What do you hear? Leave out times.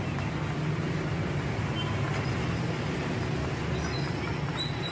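A steady low rumble of engine or traffic-like background noise, with a few faint short clinks.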